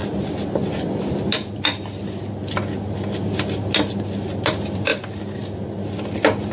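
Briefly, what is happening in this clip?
Metal spoon stirring minced cuttlefish paste in a porcelain bowl, clinking against the bowl's side again and again at an uneven pace. A steady low hum runs underneath.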